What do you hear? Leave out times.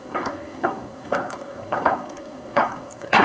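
Small plastic clicks and knocks as a green pluggable screw-terminal block is rocked and pulled off its header on a CO2 laser's controller board. About a dozen irregular clicks.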